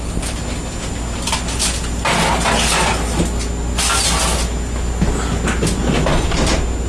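Kitchen handling noises at the oven and cookware: scattered clicks and knocks, then two louder scraping, sliding sounds about two seconds apart, over a steady low hum.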